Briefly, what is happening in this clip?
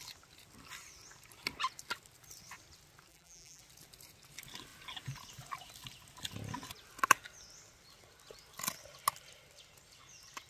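Close-up eating of crispy grilled chicken: scattered crackles, smacks and clicks as the skin and meat are torn and chewed, with a few sharper smacks.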